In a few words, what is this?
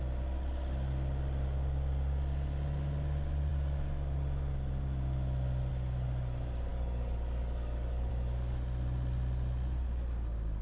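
vehicle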